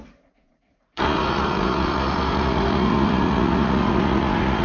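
ARB CKMAT12 twin 12-volt air compressor starting up about a second in and running loud and steady with a rapid, even pulsing, then cutting off abruptly near the end. It is a test run after one pump's piston barrel was rebuilt, checking that both pumps work and that there are no air leaks.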